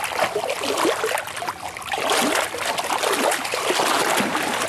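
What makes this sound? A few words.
water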